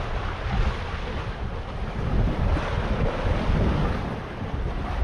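Wind buffeting the microphone over the rush of sea water, aboard a sailing catamaran under way.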